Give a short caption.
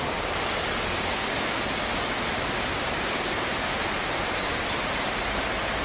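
A steady, even hiss of noise with a few faint ticks, and no bird calls.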